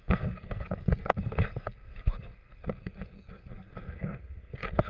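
Fishing boat out on the water: a dense run of irregular knocks and rattles over a low steady hum, starting abruptly a moment in.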